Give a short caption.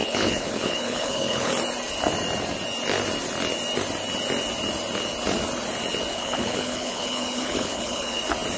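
Electric hand mixer running steadily, its beaters whipping buttercream in a plastic bowl, with a constant high motor whine and frequent clicks of the beaters knocking against the bowl.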